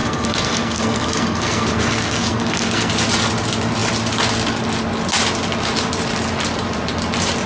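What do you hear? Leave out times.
Microwave oven running with a steady hum while a plastic bag of marshmallows is handled and crinkled open.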